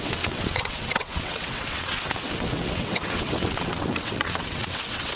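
Wind rumbling on the microphone of a camera carried by a moving skier, over a steady hiss of skis sliding on snow, with a few sharp clicks.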